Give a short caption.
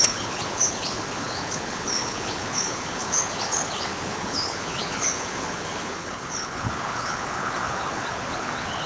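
Outdoor park ambience.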